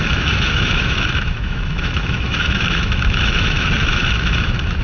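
Steady wind rushing and buffeting over the camera microphone during a tandem parachute descent under an open canopy.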